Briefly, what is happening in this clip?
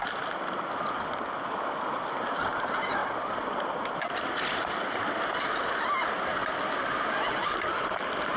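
Axial SCX10 RC rock crawler driving over loose river rocks: frequent sharp clacks of stones and tyres against rock over a steady rushing noise.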